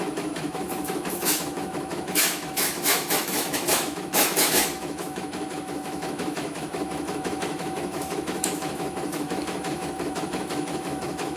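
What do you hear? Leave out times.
CNY single-needle computerized embroidery machine stitching a design: a steady rapid needle chatter over a motor whine.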